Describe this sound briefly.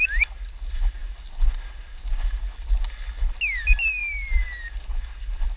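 Low rumbling buffets and thumps from a body-worn camera as the wearer moves through dense scrub. Over them come a few short whistled notes sliding down in pitch, in two groups.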